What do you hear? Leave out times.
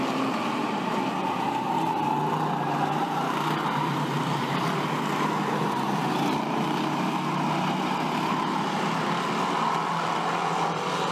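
A pack of Bomber-class stock cars racing on a short oval, their engines running together in a loud, continuous drone. Several times the pitch rises and falls as cars pass through the turns.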